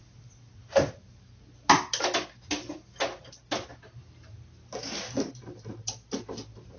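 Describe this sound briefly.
Scattered clicks, taps and scrapes of hand tools and stiff copper wire being handled while a wire is bent around a receptacle's screw terminal.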